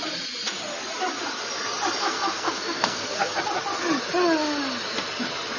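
Steady hiss of steam escaping from a leaking brass safety valve on an autoclave's steam line: the valve no longer seals and needs replacing.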